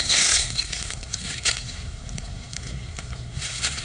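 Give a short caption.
Dry fallen leaves and potato plants rustling and crackling as they are handled, in about four short bursts with quieter rustling between.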